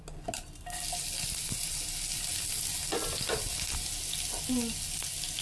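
Sliced onions and spring onions dropped into hot oil in a non-stick frying pan, sizzling steadily from about a second in, with a few light knocks in the pan.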